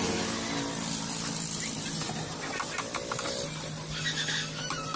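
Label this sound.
engine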